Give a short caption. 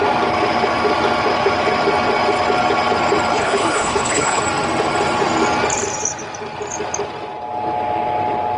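A mini lathe runs while a 23/64 in twist drill in the tailstock chuck cuts into a spinning 6061 aluminium blank, with a steady, evenly pulsing machine sound.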